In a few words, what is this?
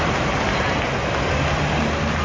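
boat engine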